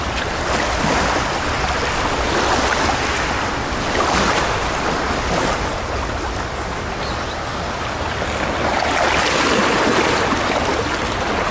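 Small waves washing onto a pebble shore: a soft, steady wash of water that swells every few seconds, loudest near the end, then cuts off suddenly.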